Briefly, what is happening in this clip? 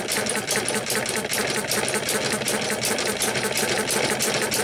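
Eachine ET1 model hit-and-miss gas engine running, a rapid, even mechanical clatter at a constant speed, belt-driving a 12 V DC motor that is working as a generator.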